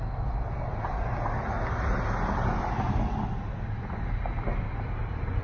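A car moving off and driving slowly along a city street: a steady low rumble, with a swell of road noise that builds to its loudest around the middle and then eases.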